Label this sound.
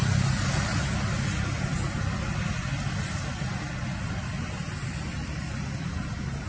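vehicle engine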